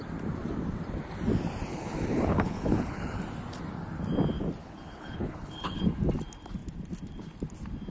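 Wind buffeting the microphone in uneven gusts while the camera moves along the street, with a few clicks of handling. From about halfway in, a series of short high beeps repeats.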